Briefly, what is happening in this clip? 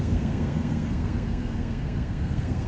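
City street traffic: motor scooters and cars passing close by, their engines rising in pitch as they pull away, several times, over a constant low rumble of traffic.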